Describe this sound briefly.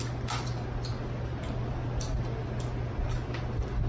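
Kitchen scissors snipping through crab-leg shells: scattered sharp cracks and clicks at irregular intervals, over a steady low hum.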